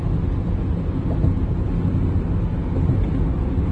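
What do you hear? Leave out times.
Steady low road and engine rumble inside a car's cabin while driving at highway speed.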